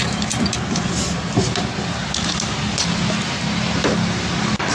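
Light, irregular metallic clicks and clinks of a socket ratchet and socket working bolts on an engine's timing chain guide, over a faint steady low hum.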